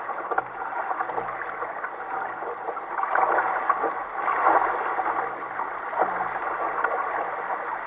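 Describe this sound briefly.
Sea water rushing and splashing along the hull and outrigger floats of an Ocean Kayak Prowler 13 sailing through choppy water, a steady wash broken now and then by a sharp slap of a wave.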